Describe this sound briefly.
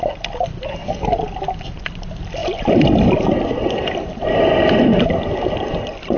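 Muffled underwater water noise, gurgling and sloshing, with a few sharp clicks.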